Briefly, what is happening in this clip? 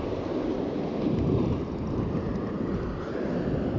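Wind buffeting the microphone over the wash of sea water.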